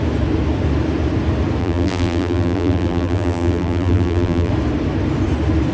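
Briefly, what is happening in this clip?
A machine running steadily: a constant low hum and rumble that does not change.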